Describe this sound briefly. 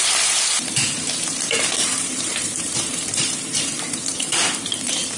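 Raw chicken pieces hitting hot oil in a non-stick wok and sizzling loudly and steadily.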